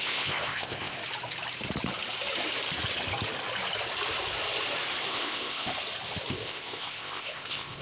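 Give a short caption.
Sea water lapping and splashing against the side of an outrigger fishing boat, with a few faint knocks.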